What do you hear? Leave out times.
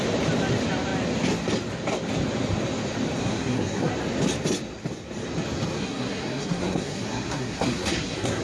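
Passenger express train running, heard from aboard: a continuous loud rumble and rattle of the coaches with repeated clacks of the wheels over rail joints.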